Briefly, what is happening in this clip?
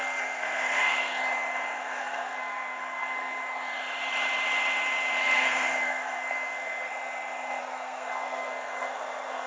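Handheld hair dryer running: a continuous rush of blown air with a steady whine from its fan motor.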